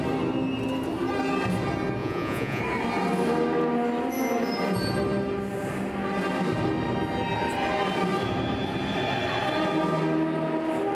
Antigua Guatemala, Guatemala - Maria procession